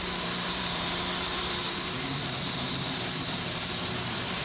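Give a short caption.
John Deere pulling tractor's turbocharged diesel engine at full throttle as it launches and drags the sled down the track. It is loud and steady.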